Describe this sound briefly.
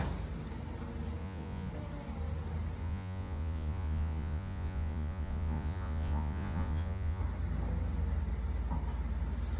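Heavy-equipment diesel engine running steadily at a low drone.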